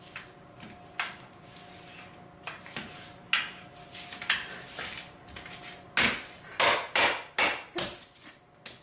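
Wooden rolling pin pushed and pulled over a hot dog on a parchment-lined metal baking sheet, rubbing and knocking, then brought down hard in a run of about six loud strikes over the last few seconds.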